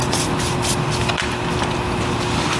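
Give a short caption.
Hands handling parts and packaging: a few sharp clicks and taps.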